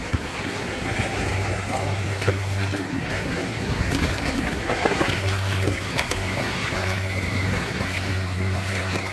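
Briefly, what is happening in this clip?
Water lapping and splashing around a kayak's hull, with small irregular drips and splashes and some wind on the microphone.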